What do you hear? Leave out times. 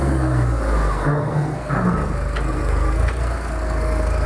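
Mercedes 904 four-cylinder diesel engine of a Getman A64 boom truck driving the truck along.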